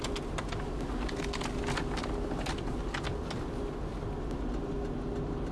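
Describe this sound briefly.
Steady running drone of a car on the move, heard from inside the cabin, a low hum that holds one pitch throughout. Scattered small clicks and rustles sound over it at irregular moments.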